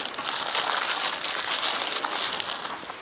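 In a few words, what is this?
hay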